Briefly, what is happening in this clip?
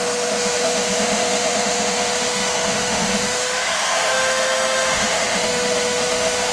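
Cheap handheld belt sander with an 80-grit belt grinding the aluminum bottom of a Sea-Doo ride plate.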